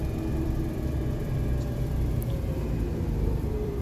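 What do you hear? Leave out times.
Volvo B7TL bus running, its 7.3-litre Volvo D7C diesel and ZF Ecomat automatic gearbox giving a steady low rumble.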